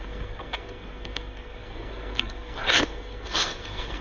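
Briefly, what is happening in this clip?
Close-up mouth sounds of someone eating soft, creamy durian flesh: wet chewing and lip smacking in short scattered bursts.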